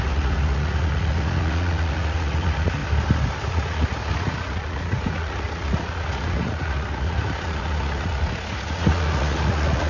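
A vehicle driving along a road, heard from inside: a steady low engine and road drone with a few brief knocks from bumps in the road.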